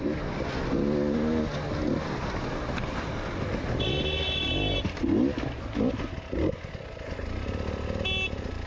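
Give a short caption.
Enduro dirt bike engine revving up and down continuously as it is ridden over a trail. Three short high-pitched tones cut in briefly.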